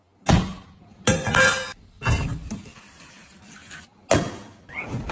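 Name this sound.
tableware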